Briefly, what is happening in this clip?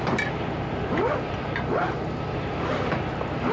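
Flatbed trailer strap winches worked with a winch bar to loosen the cargo straps.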